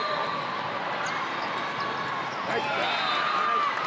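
Volleyball hall din: balls thudding and bouncing on the courts over a mix of many players' and spectators' voices. About three seconds in, the voices get louder with a burst of shouting as the rally ends.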